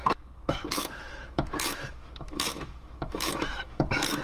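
A wrench turning the bolt of a rivet nut (nut-sert) tool, with six short rasping strokes about one every 0.8 s, as the rivet nut is drawn tight and crimped into the car's sheet-metal panel.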